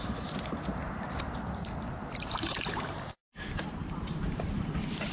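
Water sloshing and a splash as a largemouth bass is let go over the side of a small boat, over a steady low rumble, with a few small knocks from handling. The sound drops out for a moment about three and a half seconds in.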